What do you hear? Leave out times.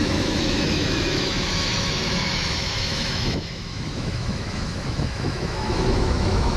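F/A-18 Super Hornet twin turbofan jet engines on a carrier flight deck: a loud, continuous jet roar with high whines that fall in pitch.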